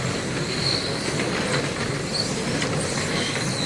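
Several electric GT radio-controlled cars racing around a carpet track. Their brushless motors and gears make a steady whirring noise, with short high whines that rise again and again as cars accelerate.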